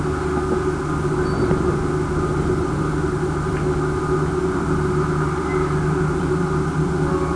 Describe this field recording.
crossing the lake constance by boat with a contact microphone on it...